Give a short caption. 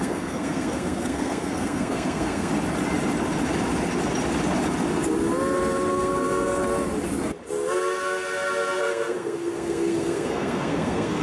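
Steam locomotive of an amusement-park passenger train running with a steady rumble.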